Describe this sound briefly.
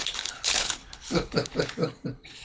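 Foil trading-card pack wrapper being torn open by hand, crinkling and crackling as it is ripped apart and the cards pulled out.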